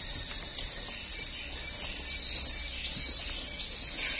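Steady high-pitched drone of a forest insect chorus, with short chirps repeating about twice a second in the second half and a couple of faint clicks about half a second in.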